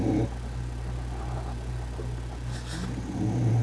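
A pet snoring, with louder breaths near the start and near the end, over a low steady hum.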